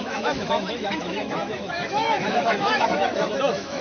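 Crowd of men talking over one another, many overlapping voices at once.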